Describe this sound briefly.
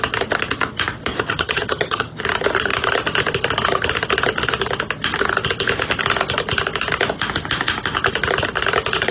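Fast continuous typing on an Idobao ID80 V1 mechanical keyboard with lubed Gateron Milky Yellow linear switches, lubed Everglide stabilizers and Akko keycaps: rapid overlapping keystrokes with a few brief pauses.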